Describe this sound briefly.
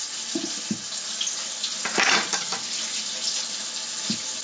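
Kitchen faucet running into a sink while a raw beef roast is rinsed under it, the flow changing now and then, with a few knocks and splashes from handling the meat in the sink.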